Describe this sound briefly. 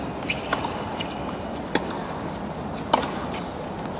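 Tennis rally: repeated sharp pops of the racket hitting the ball.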